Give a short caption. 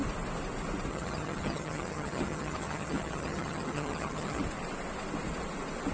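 Heavy rain on a car's roof and windshield, heard from inside the car: a steady hiss with scattered, louder single drop hits.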